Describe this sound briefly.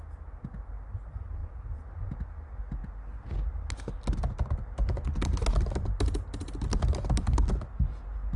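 Typing on a computer keyboard: a few scattered clicks.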